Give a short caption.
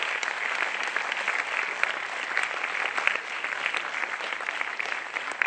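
Audience applauding in an auditorium.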